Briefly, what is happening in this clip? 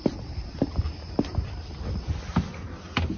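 Footsteps of a person walking across the floor inside a motorhome coach.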